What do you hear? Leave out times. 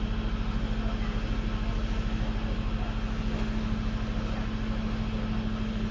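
Fire engine's motor running steadily, driving the pump that feeds the hoses.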